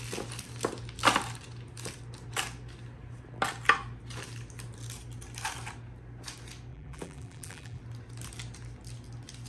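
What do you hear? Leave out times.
Wrapped sweets being rummaged through by hand: scattered crinkles of candy wrappers and small clicks of sweets knocking together.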